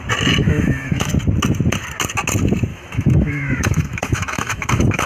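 Hammer striking a thin tinplate can laid on a brick: a quick series of sharp, irregular strikes.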